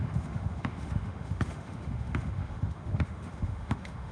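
Footsteps on asphalt, a sharp click about every three-quarters of a second, over a low rumble of wind on the microphone.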